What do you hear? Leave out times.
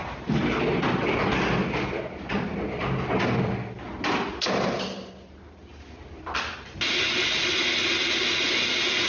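Knocks and thumps from a plastic portable air cooler being moved and handled.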